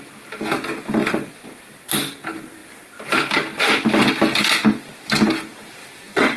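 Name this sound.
wire handling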